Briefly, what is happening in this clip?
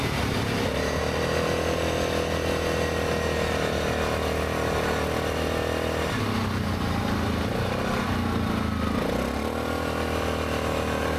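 ATV engine running steadily under way on a gravel road.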